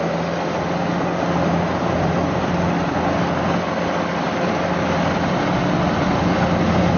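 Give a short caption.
Tracked rice combine harvester running steadily as it cuts and threshes rice: a continuous engine drone with the machine's whirring threshing works.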